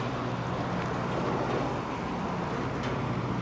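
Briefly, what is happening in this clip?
Steady low machinery hum, two even tones that do not change, with a faint wash of noise over it.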